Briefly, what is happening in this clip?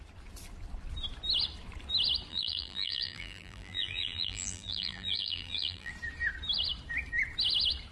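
Songbirds chirping in quick runs of high notes, mixed with short slurred whistles, with two brief lulls.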